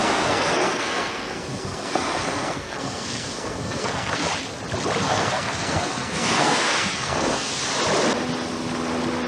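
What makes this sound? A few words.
waves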